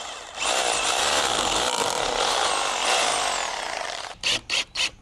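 Cordless drill boring a pilot hole through a metal fixing strap into an aerated concrete (Thermalite) block, its motor whine rising and falling a few times as it cuts. It is followed by several short bursts near the end.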